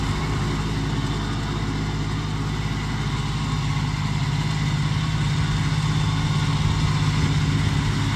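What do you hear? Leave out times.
1987 Huskee garden tractor's engine running steadily while the tractor is driven across grass.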